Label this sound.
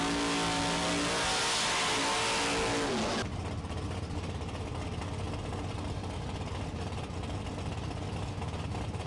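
drag car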